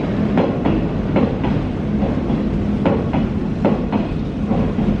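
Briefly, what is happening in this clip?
Hanshin 8000-series electric train running past, its wheels clicking over the rail joints in an uneven clickety-clack over a rolling rumble.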